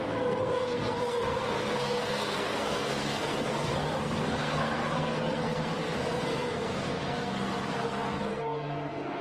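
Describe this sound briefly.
Several diesel racing trucks running hard on a race circuit, their engine notes overlapping and shifting in pitch.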